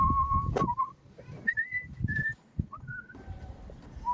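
A string of clear whistled notes, each held briefly at a different pitch, over the knocking and clatter of steel pipe and rod being handled on a workbench, with one sharp click just under a second in.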